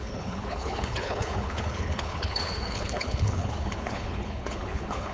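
Badminton rally: sharp pops of rackets striking the shuttlecock every second or two, the loudest about halfway through, with a brief high shoe squeak on the wooden court floor, over the steady background din of a busy sports hall.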